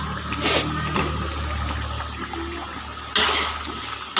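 Metal spoon stirring a watery spice broth in a steel wok: liquid sloshing, with a few sharp scrapes and knocks of the spoon against the pan, the loudest about three-quarters of the way through.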